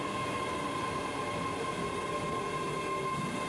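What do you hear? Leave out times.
ScotRail Class 385 electric multiple unit moving through the station, with a steady whine over the rumble of its wheels on the rails.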